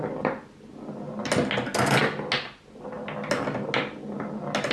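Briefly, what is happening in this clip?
Homemade wooden pinball table in play: a series of irregular sharp wooden clacks and knocks as the flippers are worked and the ball strikes the flippers and bumpers, over the low rumble of the ball rolling on the plywood playfield.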